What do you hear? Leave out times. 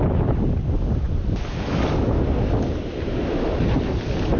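Wind buffeting the microphone over surf breaking on the shore, with the rustle of a rain jacket sleeve brushing the camera.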